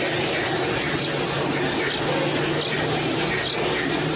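Yellow-vented bulbul nestlings begging at the nest with thin, high cheeps, about two or three a second.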